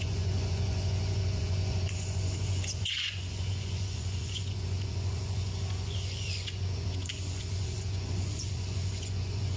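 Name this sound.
hum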